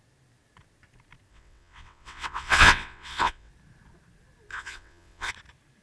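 Underwater, a burst of crackling, crunching clicks about two seconds in, followed by two smaller clicking bursts near the end. A faint steady high tone runs underneath.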